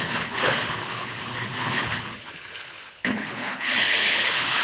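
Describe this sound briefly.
Wide metal scraper blade scraping popcorn texture off a ceiling in a series of uneven scraping strokes.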